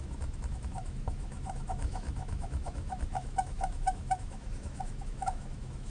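The rubber friction-eraser end of an erasable gel pen rubbed back and forth on paper to wipe out pen ink, squeaking in a run of short chirps, a few a second, over a faint scratchy rubbing.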